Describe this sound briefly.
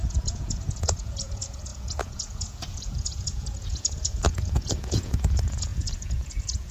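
Wind rumbling on the microphone, with many small irregular clicks and crackles over it.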